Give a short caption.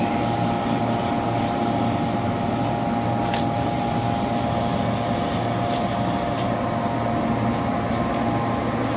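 Hyundai Rotem HRCS2 electric train humming steadily at the platform, several steady tones together.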